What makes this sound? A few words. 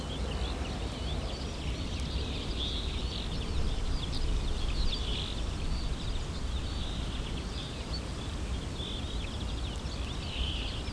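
birds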